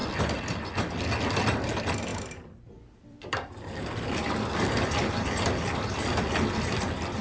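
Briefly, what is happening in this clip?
Hand-cranked Silver drill press being turned, its gears and feed ratchet clicking rapidly as a large bit cuts into steel plate.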